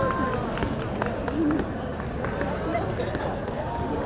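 Open-air crowd ambience: many people talking at a distance, no voice close enough to make out, over steady outdoor background noise, with a brief thin tone just at the start.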